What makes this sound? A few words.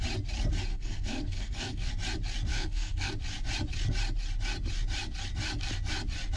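saw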